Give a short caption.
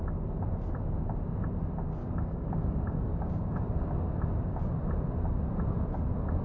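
Inside a Scania R440 truck cab on the move: steady engine and road drone.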